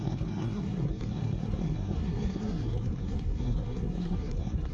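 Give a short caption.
Motorcycle engine running through traffic under a loud steady rush of wind over the microphone.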